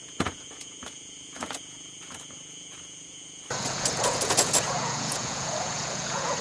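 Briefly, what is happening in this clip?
Countryside insect ambience.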